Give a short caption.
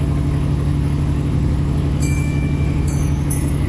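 Engine and road noise droning steadily inside a vehicle cab at highway speed.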